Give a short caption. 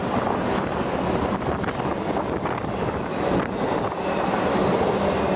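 Union Pacific double-stack container train's loaded well cars rolling past at speed: a steady rumble and clatter of steel wheels on the rails, with thin high wheel squeals now and then.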